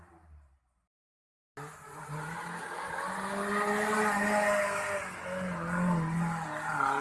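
1988 Suzuki Jimny 4x4 engine working hard under load on a muddy hill climb, coming in suddenly about one and a half seconds in after a faint rumble and a brief gap, its pitch rising and falling a little. Near the end, a short rising-and-falling cry.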